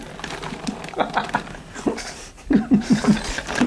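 Several men laughing: a few short chuckles, then a louder run of rhythmic ha-ha-ha laughter in the second half.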